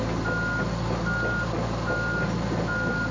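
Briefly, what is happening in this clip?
Komatsu D85EX-15 bulldozer's backup alarm sounding a steady series of evenly spaced beeps.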